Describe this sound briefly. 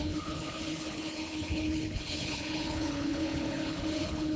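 Amtrak Coast Starlight arriving: a diesel passenger locomotive rumbles past at close range.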